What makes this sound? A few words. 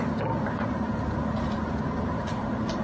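utensil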